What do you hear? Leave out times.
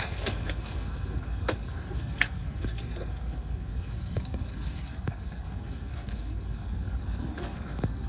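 Metal tongs clicking and tapping against a wire grill rack as grilled whole fish are lifted off, in sharp scattered clicks over a low steady background.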